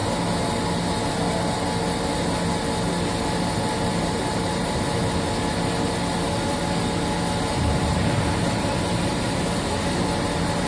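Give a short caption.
Drive motors of a row of Finkbeiner HDS 120-tonne semi-scissor lifting platforms running as they raise a heavy ship section: a steady machine hum with several held tones.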